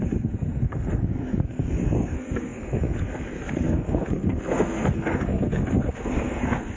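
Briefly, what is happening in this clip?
Wind buffeting the microphone: a loud, uneven low rumble that surges and dips.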